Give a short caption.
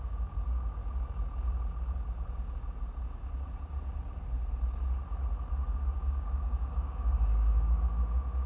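In-cab sound of a Toyota Land Cruiser driving slowly.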